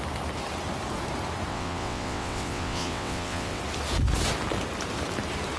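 Steady light rain falling on bamboo leaves and leaf litter, with scattered drop ticks. A brief dull thump about four seconds in is the loudest sound.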